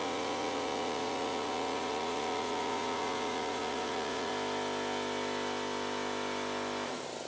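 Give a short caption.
Husky oil-free air compressor switched on and running.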